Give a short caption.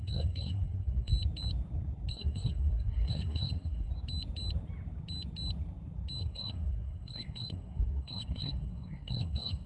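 Drone remote controller sounding its return-to-home alert.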